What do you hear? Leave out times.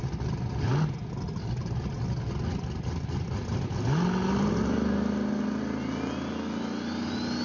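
Big-horsepower drag radial race car engines idling loud and lumpy at the starting line.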